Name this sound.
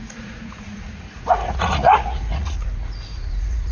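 dog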